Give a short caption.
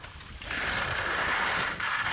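Skis sliding and scraping through snow in turns.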